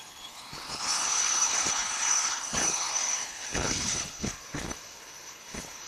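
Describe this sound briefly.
Large RC model jet flying past with a high engine whine.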